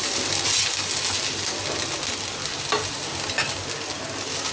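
Desi ghee sizzling on a hot tawa as a steel spoon spreads it over a stuffed paratha, with a few sharp taps and scrapes of the spoon against the pan.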